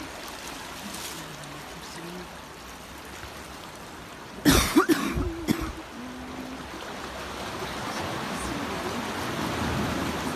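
A person coughs, clearing their throat, once about four and a half seconds in, the loudest sound. Around it a faint steady hiss that grows louder near the end.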